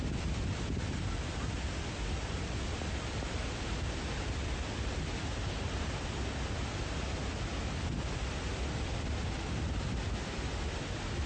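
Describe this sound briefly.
Steady roar of Niagara's Horseshoe Falls, a deep, even rush of falling water and spray with no breaks.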